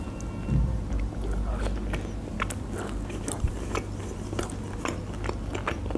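Close-miked chewing of a bite of black-bread open sandwich with cream cheese and dill: a run of short, sharp crunches and mouth clicks, several a second, from about two and a half seconds in.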